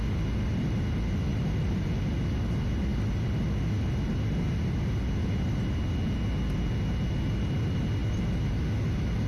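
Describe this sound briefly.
Steady cabin noise inside a Boeing 737-800 on approach: a constant low rumble of airflow over the fuselage and the CFM56 turbofan engines, with a faint, steady high whine.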